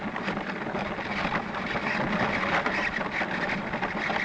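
Durafly Tundra RC plane's electric motor and propeller running steadily, picked up by the onboard camera as a continuous whirring rush of motor and air noise.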